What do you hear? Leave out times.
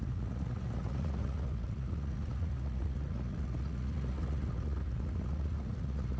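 Cockpit noise of a single-seat turbine-powered experimental helicopter in steady forward flight: a constant loud, low drone from the rotor and engine.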